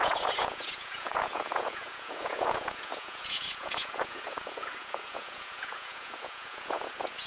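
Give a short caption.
Metal parts of a solar trough frame being handled as receiver tubes are fitted: scattered clicks and knocks, with four short hissing bursts.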